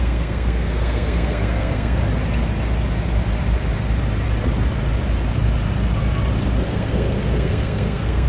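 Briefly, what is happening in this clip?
Scania R410 tractor unit's six-cylinder diesel engine idling steadily, heard up close.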